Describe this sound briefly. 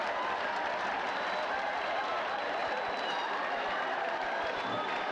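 Large audience applauding steadily in response to a comedian's punchline.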